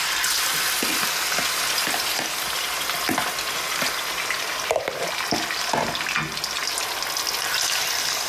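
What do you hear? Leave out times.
Marinated boneless chicken pieces sizzling as they go into hot oil in a non-stick frying pan, with a few knocks and scrapes of a spatula moving them around.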